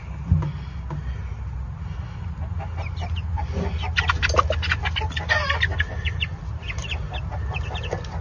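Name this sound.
chicken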